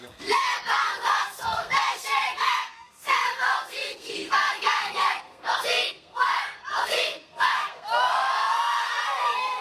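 A group of children chanting a rhythmic team cheer together in short shouted syllables, about two to three a second, then all shouting one long cheer that falls in pitch near the end.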